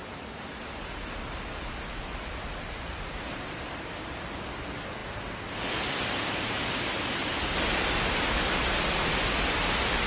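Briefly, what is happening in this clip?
Glacial meltwater torrent rushing and falling through a narrow rock gorge: a loud, steady water noise whose level jumps up and down abruptly a few times.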